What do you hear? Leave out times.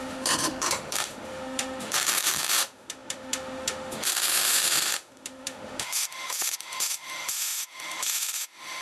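Flux-core wire-feed welder laying spot tacks on the thin, rusty steel of a mower deck.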